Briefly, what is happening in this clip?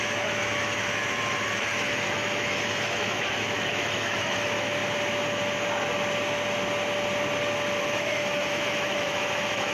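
Steady running noise of a PUR glue door-panel laminating line: an even, loud whirring hiss with a steady mid-pitched hum tone held through it.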